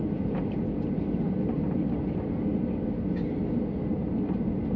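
Cabin noise of a Ryanair Boeing 737-800 taxiing: a steady rumble of the engines and rolling gear, with a few light knocks.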